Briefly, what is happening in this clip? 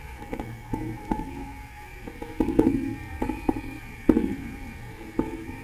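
Wind rushing over the camera microphone in paraglider flight: a steady low rumble with irregular louder gusts, and a faint steady high whine underneath.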